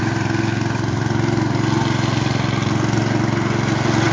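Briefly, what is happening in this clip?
Walk-behind brush cutter's 7 hp petrol engine running steadily under load as the machine is pushed through scrub, its belt-driven blade spinning.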